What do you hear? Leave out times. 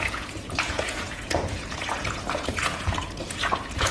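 Raw chicken pieces being hand-mixed in frying-mix batter in a large pot with a plastic-gloved hand: irregular wet squishing and crackling.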